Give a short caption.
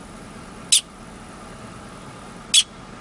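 Male boat-tailed grackle calling. It gives bursts of rapid, harsh clicking rattles with a couple of short squealing notes.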